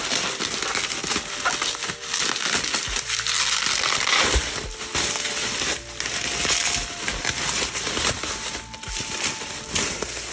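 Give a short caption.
Plastic bubble wrap crinkling and crackling as it is handled and pulled away from a package by hand.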